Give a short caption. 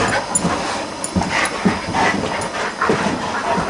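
A black German shepherd and a small white dog at play, panting, with short whines and scattered clicks and scuffles.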